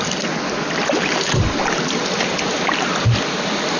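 Kayak being paddled on calm river water: quiet paddle strokes with a few light ticks and two dull bumps about a second and a half apart, over a faint steady hiss.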